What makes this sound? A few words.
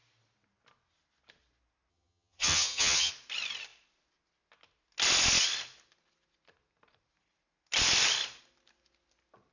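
impact wrench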